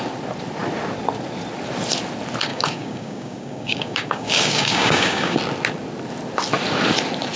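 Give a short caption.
Close-miked handling of small plastic medical devices, a fingertip pulse oximeter and an infrared forehead thermometer, by latex-gloved hands: soft rustling with a scattering of sharp clicks.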